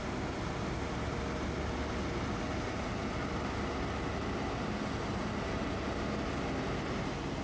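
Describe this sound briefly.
Heavy Mercedes-Benz Actros trucks' diesel engines running steadily under load, a continuous low drone with road noise.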